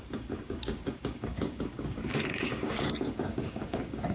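Fast, even rattling at about five or six knocks a second: a severe Parkinson's tremor shaking the patient's body and chair, not yet controlled by the deep brain stimulator. A brief louder rustle comes about two and a half seconds in.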